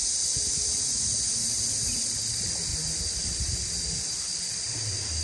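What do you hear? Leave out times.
Steady high-pitched chirring of insects, crickets or cicadas, under a low uneven rumble of wind or handling on the microphone.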